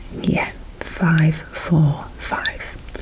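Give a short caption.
A woman speaking softly in a few short phrases, partly whispered.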